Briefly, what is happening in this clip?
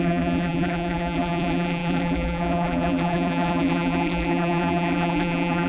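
Bobcat E42 mini excavator's diesel engine running steadily while the machine swings its boom, its note wavering slightly with the hydraulic load.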